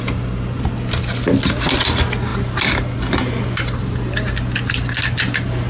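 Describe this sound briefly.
Irregular sharp plastic clicks and taps from a Logitech G Pro X Superlight mouse being handled and its shell pressed back together during reassembly.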